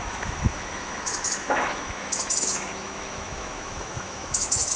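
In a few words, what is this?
animal chirps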